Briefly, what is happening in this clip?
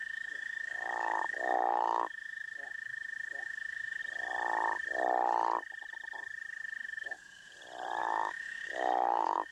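Crawfish frogs calling.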